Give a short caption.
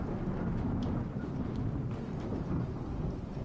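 A roll of thunder dying away slowly over steady rain.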